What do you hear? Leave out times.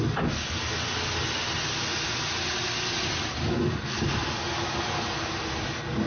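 Carpet-cleaning extraction wand drawn over carpet in repeated strokes, against the steady hiss of the machine's suction.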